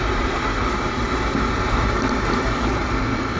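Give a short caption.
Honda CBR250R motorcycle riding steadily at road speed: a constant rush of wind and road noise on the microphone, with the single-cylinder engine running underneath.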